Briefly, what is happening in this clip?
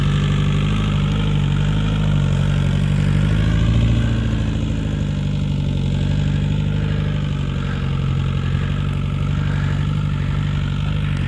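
Volkswagen T3 Syncro double-cab pickup's engine running under load off-road, its pitch rising and falling with the throttle.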